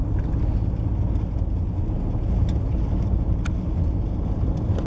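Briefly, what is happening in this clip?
Steady low rumble of a car driving, engine and road noise heard from inside the vehicle.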